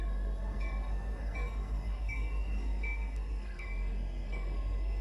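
NJ Transit F40PH-2CAT diesel locomotive running as it creeps along, its bell ringing steadily with a short ding about every three-quarters of a second over the low, steady rumble of the engine.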